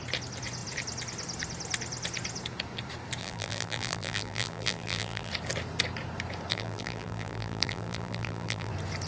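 Porcupine gnawing and chewing a piece of raw vegetable held in its paw: irregular sharp crunches and clicks. A rapid high trill sounds in the background for the first couple of seconds, over a steady low hum.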